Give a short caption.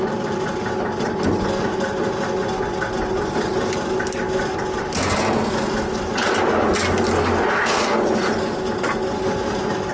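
Powered log splitter running with a steady motor hum.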